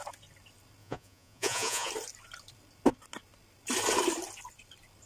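Water being poured off from glass canning jars of cucumbers into a pot, in three short gushes about two seconds apart. A sharp knock comes about three seconds in.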